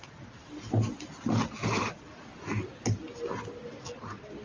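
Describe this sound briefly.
Hand embroidery: a needle and thread are drawn through canvas stretched in a wooden hoop, making faint, irregular scratching and rubbing strokes with a few soft ticks.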